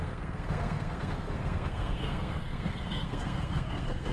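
Motorcycle running steadily while being ridden, a low, even engine rumble with road noise.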